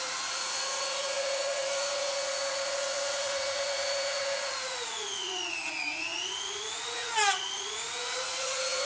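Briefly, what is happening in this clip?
Dremel rotary tool running with a steady high whine.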